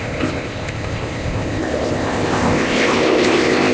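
Small waves washing in at the water's edge of a shallow beach, the wash swelling louder over the last two seconds.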